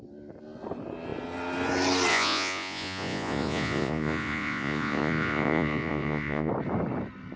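Honda VFR 800 F's V4 engine through an SC Project Conico silencer with the dB killer fitted, passing at speed. The exhaust note builds to its loudest about one and a half seconds in, its pitch dropping as it goes by, then holds a steady note until it falls away near the end.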